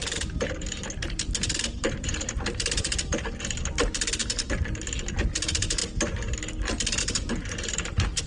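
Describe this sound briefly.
Hand-cranked come-along ratchet clicking as its handle is pumped, taking up slack in the chain and strap.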